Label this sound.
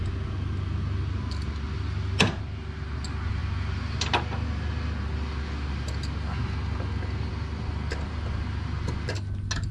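ratchet wrench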